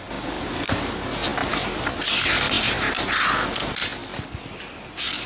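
Book pages being turned and flipped by hand: a series of short, crisp paper rustles and flicks, starting about half a second in.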